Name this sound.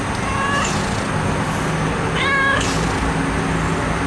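cat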